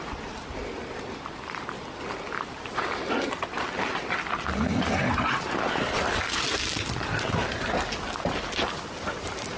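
Dogs moving about on gravel, with scattered crunches and a few sharp knocks in the second half, the loudest late on. A short, low dog sound comes about halfway through.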